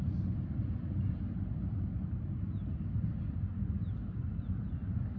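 Steady low outdoor rumble with no clear rhythm or pitch, with a few faint, short, high chirps in the second half.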